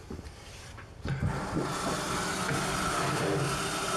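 Tap water running from a kitchen faucet into a plastic gallon jug, starting about a second in and then running steadily as the jug fills.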